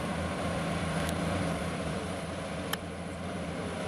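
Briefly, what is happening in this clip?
Diesel engines of tractor-trailer trucks labouring up a mountain grade, a steady low drone.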